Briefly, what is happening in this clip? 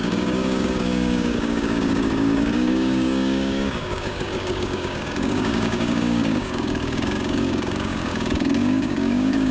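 Husqvarna 300TE two-stroke dirt bike engine running as it is ridden along rough singletrack, starting abruptly and revving up and down over and over as the throttle is worked.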